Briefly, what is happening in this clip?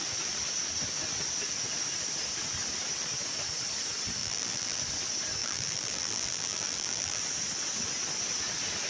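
Wood-Mizer LX250 band sawmill running with its band blade cutting lengthwise through a log: a steady, high-pitched sawing noise over the machine's running, with no break.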